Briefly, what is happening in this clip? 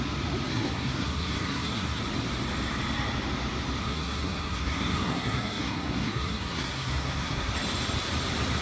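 Steady city street traffic with the low, even hum of idling and passing engines, a truck among them.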